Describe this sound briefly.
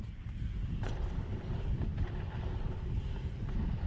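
Wind rushing over a helmet-mounted camera's microphone, with the tyres of a hardtail mountain bike rolling over a dirt trail during a descent.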